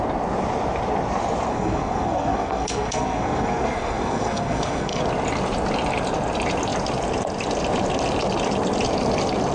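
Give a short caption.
Fish fillet deep-frying in a pan of hot oil over a propane burner: steady sizzling and bubbling with scattered sharp pops of spattering oil.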